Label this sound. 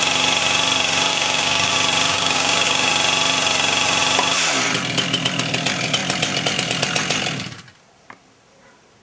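chainsaw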